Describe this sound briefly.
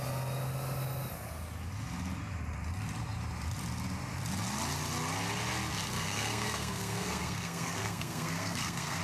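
Mega truck engine working through deep mud: it holds a steady drone for most of the time.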